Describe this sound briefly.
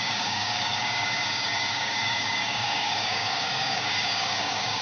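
Hair dryer running steadily without a break, blow-drying a dog's coat.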